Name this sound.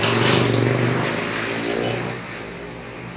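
truck horn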